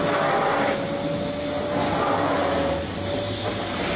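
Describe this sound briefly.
Canister vacuum cleaner running steadily with a constant motor whine.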